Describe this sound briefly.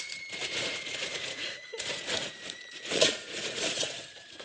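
Crackling, rustling handling noise as a phone's microphone is moved about and rubbed, in irregular clicks and scrapes, with a faint high whine underneath that slowly drops in pitch.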